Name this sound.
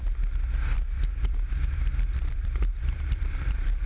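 buggy engine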